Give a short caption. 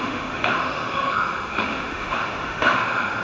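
Padel balls being struck by rackets and bouncing.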